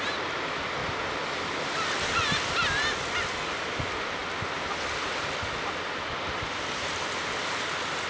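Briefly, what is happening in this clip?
Small waves washing steadily onto a sandy beach, with brant geese calling.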